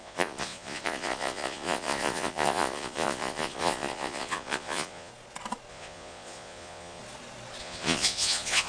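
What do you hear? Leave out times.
Thick tomato sauce being stirred and squished in a stainless steel bowl.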